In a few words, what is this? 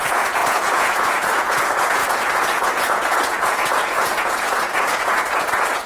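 audience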